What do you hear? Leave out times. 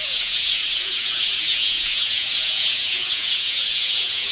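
Jungle ambience: a dense, steady, high-pitched background chorus.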